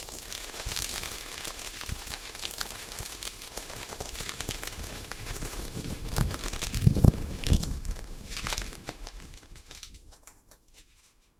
Spider Horde (1 min) STEREO 01
A sound created to suggest a horde of spiders crawling over the ground.
If you desire to use it, please include a credit to 'The Black Dog Chronicles' and provide the link, here:
thank you to everyone who contributes to this community.
creeping, creepy, horde, horror, insect, scary, spider